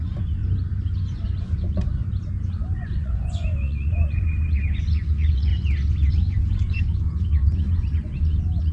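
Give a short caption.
Many birds chirping and calling, with a few quick even trills, over a steady low rumble.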